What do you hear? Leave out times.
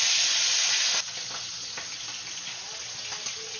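Marinated pork steaks sizzling as they are laid into smoking-hot cooking oil in a frying pan.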